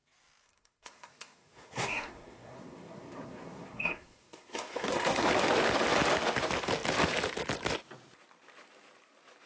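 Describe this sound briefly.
Microwave oven: a long beep cuts off, two short key beeps.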